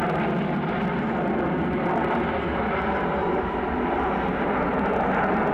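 Boeing 737-900ER's CFM56-7B turbofan jet engines at take-off thrust as the airliner lifts off and climbs: a loud, steady jet roar with a deep rumble underneath.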